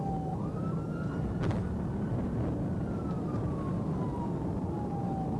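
Police car siren on a wail setting, each sweep sliding slowly down over a few seconds and then quickly back up, heard over the steady road and engine rumble inside the pursuing patrol car. A single brief click about one and a half seconds in.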